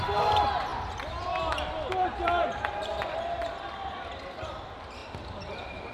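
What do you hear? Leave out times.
Indoor cloth-dodgeball play: players shouting calls to one another over the repeated thuds of cloth dodgeballs hitting the wooden court and the players.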